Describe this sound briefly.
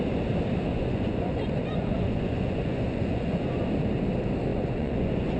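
Steady, dense rushing of the water of Niagara's Horseshoe Falls, an even low-heavy noise that holds the same level throughout.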